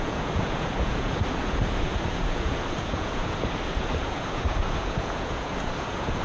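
Steady rushing of a creek running alongside the trail, with scattered soft low thumps from the walking horse.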